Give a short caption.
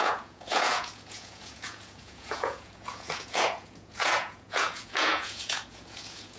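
Clear plastic packaging crinkling and rustling in short irregular bursts as hands tear and unwrap it, with a few sharp crackles louder than the rest.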